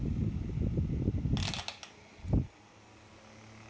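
Small homemade electric fan with a red plastic propeller running. A loud, uneven low rumble lasts about two seconds, with a brief rustle near its end and a single thump. After that the motor settles into a quieter steady hum.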